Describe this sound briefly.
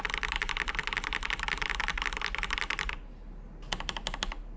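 Typing on a mechanical keyboard: a clear polycarbonate Obliterated75 with an FR4 plate, lubed Alpaca linear switches with TX films, and JTK Vostok-1 keycaps.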